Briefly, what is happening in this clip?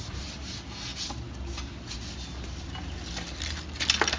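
Small detailing brush scrubbing a wet wheel and brake caliper, its bristles rubbing in short strokes, over a low steady rumble.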